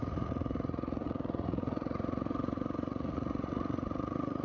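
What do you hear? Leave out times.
Dirt bike engine running steadily as it is ridden along, heard from a helmet-mounted camera.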